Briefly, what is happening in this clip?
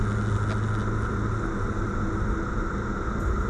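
Steady in-cabin driving noise of a car: a continuous low engine drone with tyre and road hiss on a wet, slushy road, and a few faint clicks.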